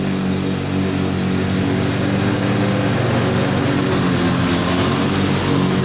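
Lawn-Boy 10520 self-propelled mower's two-stroke F-engine running steadily under load, cutting thick, damp grass. It grows louder from about one and a half seconds in as the mower comes closer.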